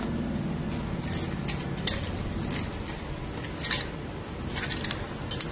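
Sharp metallic clicks and snips of a hand tool working the copper lead wires of an electric motor stator, coming in small clusters, loudest about two and four seconds in.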